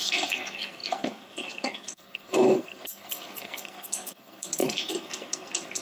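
A wire whisk stirring crêpe batter in a glass bowl as milk is poured in, in short irregular wet swishes, with one dull knock about two seconds in as a plastic measuring jug is set down on a wooden table.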